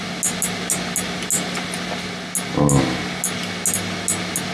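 Computer mouse clicking lightly and irregularly, more than a dozen small sharp clicks, while brushing strands with a drag tool. About three seconds in, a man makes a brief wordless murmur with a falling pitch.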